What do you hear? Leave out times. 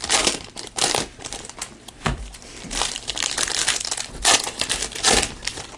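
Plastic wrappers of Panini Elite basketball card packs crinkling and tearing as the packs are ripped open, one after another, in a run of sharp crackles.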